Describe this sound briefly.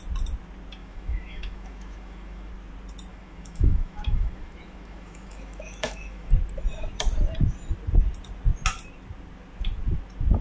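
Irregular clicks from a computer mouse and keyboard as CAD commands are entered, mixed with a few louder low, muffled thumps.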